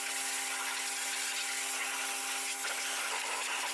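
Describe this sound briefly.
Pressure washer jet spraying water onto a tractor's bodywork and tyres.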